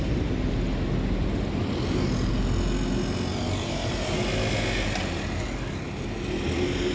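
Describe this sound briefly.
Road traffic on a wide city street: vehicle engines running.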